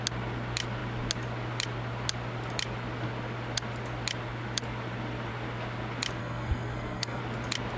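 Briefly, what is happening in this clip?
Computer mouse button clicking.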